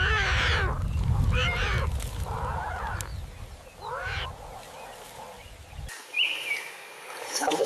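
Four short animal calls with bending pitch over a low rumble; the rumble stops abruptly about five and a half seconds in, followed by a short high note and a brief burst of sound near the end.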